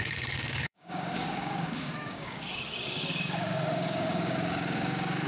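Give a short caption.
Small motorcycles riding slowly along a narrow lane, engines running with an even pulsing beat. The sound breaks off abruptly a few times.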